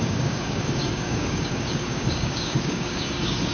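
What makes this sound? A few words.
thunder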